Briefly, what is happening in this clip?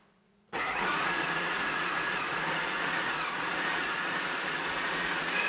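Electric food processor motor running at speed, chopping slices of bread into crumbs.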